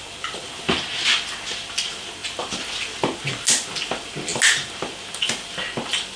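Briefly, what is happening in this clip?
A scattering of short, sharp clicks and snaps.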